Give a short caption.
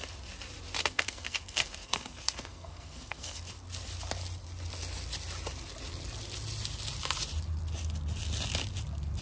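Bubble wrap crinkling and crackling as it is handled and pulled from around a potted cactus.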